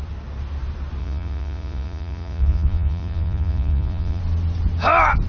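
Low steady mechanical rumble, a little louder after about three seconds, and one short harsh bird call near the end.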